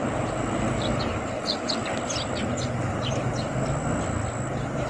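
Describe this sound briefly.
Steady rush of a flooding river's turbulent, surging water, with a low hum underneath. Small birds chirp repeatedly over it.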